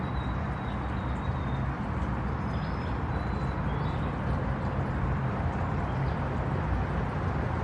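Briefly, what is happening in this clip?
Steady background rumble and hiss, with a few faint, thin, high bird chirps now and then.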